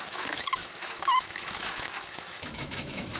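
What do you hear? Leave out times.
Light clicks and handling noises.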